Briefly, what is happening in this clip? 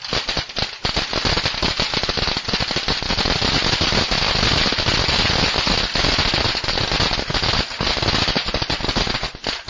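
Small ground firework fountain spraying sparks.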